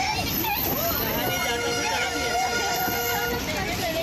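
Train horn sounding one steady chord for about two seconds, starting one and a half seconds in, over the rumble of a moving passenger train. Voices chatter in the carriage.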